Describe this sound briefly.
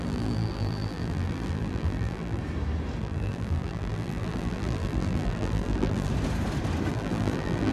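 A CSX freight train's cars rolling past close by.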